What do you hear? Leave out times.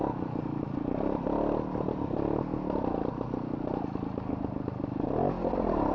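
Trials motorcycle engine at low revs, rising and falling with short bursts of throttle, with knocks and clatter from the bike working over rough ground.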